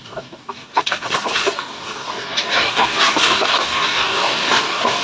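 Chicken pieces cooking in masala in a stainless-steel pressure cooker, stirred with a spatula. There are scattered scrapes and taps of the spatula on the pan, then a faint crackling sizzle that thickens from about halfway through.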